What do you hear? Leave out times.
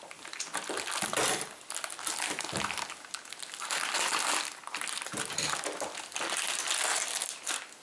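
Clear plastic wrapper on a large joint of beef crinkling and rustling in irregular bursts as a knife cuts through the wrapped meat and hands pull the plastic back.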